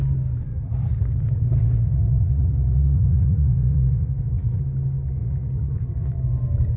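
Steady low rumble of a bus engine and road noise, heard from inside the moving bus.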